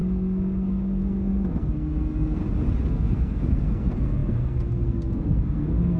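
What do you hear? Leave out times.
Renault Clio 4 RS's turbocharged 1.6-litre four-cylinder heard from inside the cabin, pulling hard with a rising note.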